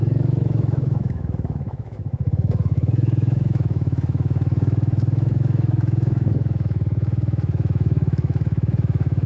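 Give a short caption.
Motorcycle engine running at low speed with a steady, even pulse as the bike rides over a rocky dirt track.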